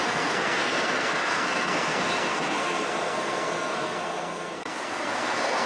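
CrossCountry diesel multiple unit running past at speed, a loud steady rumble of engines and wheels on the rails. Just before the end it cuts to a Great Western Railway Class 165 Turbo diesel unit at the platform, its engine running.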